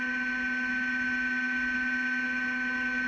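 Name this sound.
drill spindle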